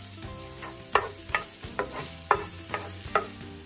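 Minced garlic and ginger frying in oil in a ceramic-coated pan, sizzling softly while a wooden spoon stirs, scraping and tapping the pan bottom in repeated short strokes.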